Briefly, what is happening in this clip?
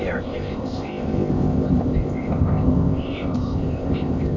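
REM light-metro train running along its track, heard from inside the car as a steady low rumble, with passengers' voices talking indistinctly over it.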